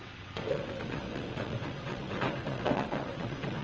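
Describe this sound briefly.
Motor-driven chip slicing machine running steadily with a constant hum while produce fed through its feed tubes is sliced.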